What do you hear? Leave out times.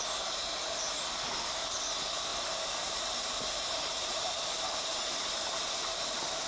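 Steady hiss of steam from a standing steam locomotive, with a faint steady tone running through it and a few light knocks.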